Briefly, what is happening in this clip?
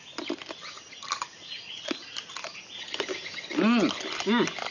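Crunching and chewing of crispy fried pork skin, a scatter of sharp crackly crunches.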